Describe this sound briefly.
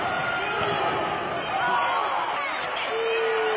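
Arena crowd of many voices shouting and chanting at once, a steady din.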